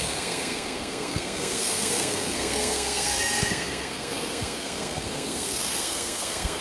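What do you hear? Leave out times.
Radio-controlled model cars running on a smooth indoor track: their tyres hiss and squeal against the floor in repeated surges as they slide through the corners, over a faint motor whine that rises and falls.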